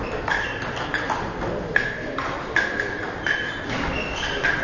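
Celluloid-type table tennis ball clicking against the table and rackets in play, about two to three hits a second, the table bounces ringing briefly.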